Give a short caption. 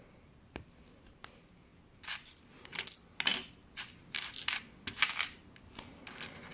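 Loose Sembo plastic building bricks clattering and clinking as a hand sifts through the pile of pieces on a baseplate: a couple of single clicks.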